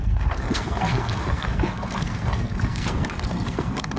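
Water splashing and sloshing around a raft of plastic bottles as it is pushed through shallow water, with small irregular splashes and knocks throughout and a low rumble of wind on the microphone.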